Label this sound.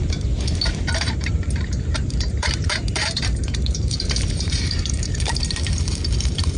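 cookware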